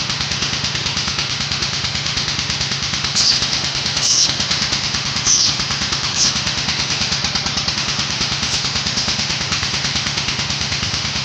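An engine running steadily at idle with an even, rapid throb, and a few short high falling chirps or squeaks about three and a half to six and a half seconds in.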